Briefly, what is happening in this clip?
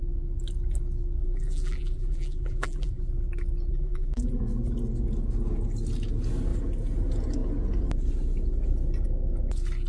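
A person biting into and chewing a slice of pizza close to the microphone, with scattered small clicks, over a steady low hum.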